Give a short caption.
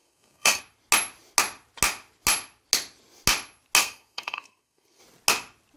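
Hand hammer striking red-hot steel on an anvil: a wrapped-eye axe blank being forged, its ears drawn to a point.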